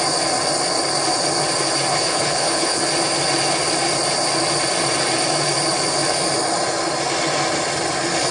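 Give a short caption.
Gas soldering torch burning with a steady hiss, heating silver solder paste on a watch-case lug joint.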